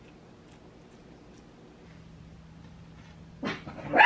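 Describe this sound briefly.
Dogs barking at a squirrel outside.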